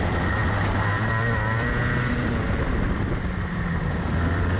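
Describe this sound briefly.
Rotax Max 125cc single-cylinder two-stroke kart engine heard from onboard, revving up and down through the corners.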